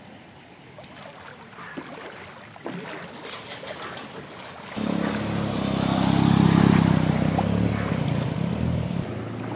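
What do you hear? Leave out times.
Motorcycles riding through shallow floodwater: water swishing and lapping.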